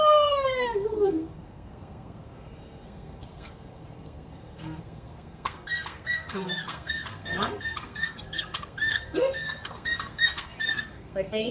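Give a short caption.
Small dog whining during tug play.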